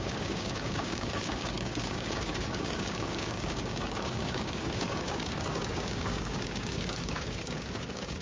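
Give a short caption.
Hail and heavy rain pelting a car's roof and windows, heard from inside the car: a dense, continuous patter of many small hits.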